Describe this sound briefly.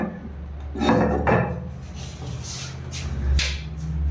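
A series of separate knocks and clatters from a toilet lid and ceramic cistern being handled, over a steady low hum.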